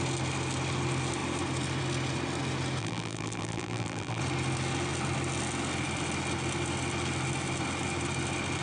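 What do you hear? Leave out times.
Stick welding arc crackling and sizzling steadily as washers are welded onto the hinge pins, over the constant hum of an engine running.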